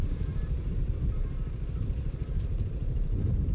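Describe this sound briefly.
Wind noise on a GoPro microphone in its waterproof case, rumbling over a KTM Duke motorcycle's engine while riding.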